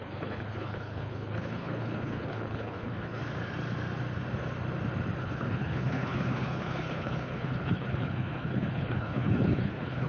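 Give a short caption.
A car driving slowly, heard from inside the cabin: a steady low engine hum under tyre and road noise, with a faint steady high whine running through it.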